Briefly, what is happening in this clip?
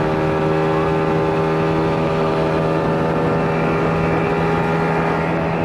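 Speedboat engine running steadily at speed while towing an inflatable tube, its pitch holding level throughout, with rushing water and wind on the microphone.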